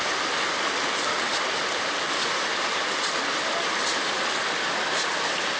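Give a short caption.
Small mountain stream running over rocks: a steady rush of water, with a few light clicks scattered through it.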